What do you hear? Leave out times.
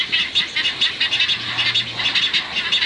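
Steady outdoor nature ambience: a dense chorus of animal calls, pulsing rapidly and without a break.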